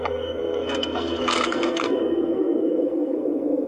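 Eerie sustained tones of a film score's suspense drone, with a short burst of clicks and rustles about one and a half seconds in.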